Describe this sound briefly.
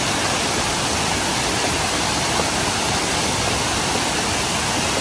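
Water of Kuang Si Falls pouring over tiered travertine cascades into shallow pools: a steady, even rush of falling and splashing water.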